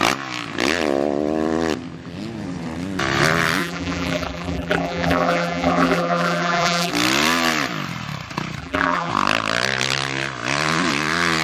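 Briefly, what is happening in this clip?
Yamaha YZ450F single-cylinder four-stroke motocross bike engine revving hard through its gears as it is ridden round the track. Its pitch climbs and falls again and again, with short drops where the throttle is shut.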